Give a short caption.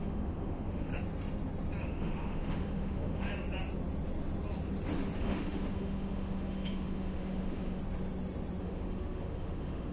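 Inside a moving city bus: steady engine and road noise, with a few sharp rattles or knocks from the cabin.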